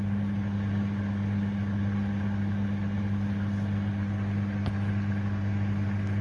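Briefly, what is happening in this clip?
Samsung front-loading washing machine running in its prewash spin stage.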